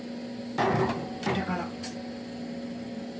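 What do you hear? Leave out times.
Steady electrical hum from an open electric oven with its bake element glowing red.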